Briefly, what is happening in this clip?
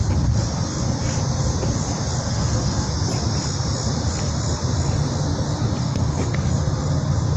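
Outdoor insect chorus: a steady, high-pitched buzzing that runs on without a break, with a low steady hum underneath and a few light clicks from handling.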